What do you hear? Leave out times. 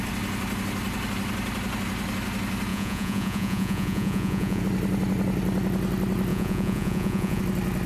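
2013 Yamaha YZF-R1's crossplane inline-four being started.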